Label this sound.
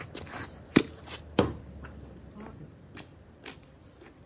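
knocks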